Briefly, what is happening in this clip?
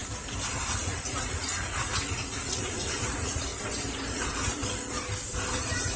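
Water running from a kitchen tap.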